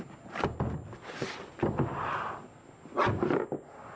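Hard plastic tool case scraping as it slides out of its cardboard box, with several short knocks of plastic against cardboard and the table.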